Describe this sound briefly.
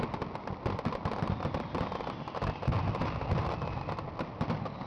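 Aerial fireworks display: a dense, unbroken barrage of shell bursts, bangs and crackles.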